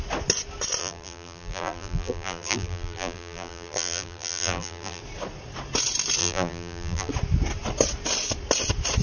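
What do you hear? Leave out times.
Metalwork on steel stair treads: clicks and clanks of a clamp and tools against the steel.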